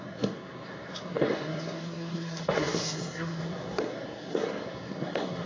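Aerial firework shells bursting overhead: about six sharp bangs at uneven intervals, the loudest about four seconds in.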